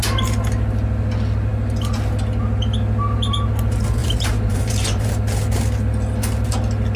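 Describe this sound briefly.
A steady low hum throughout, with scattered short chirps and clicks of a small bird over it.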